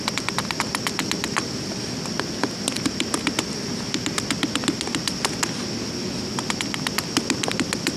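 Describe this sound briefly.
Hatchet hewing a wooden board.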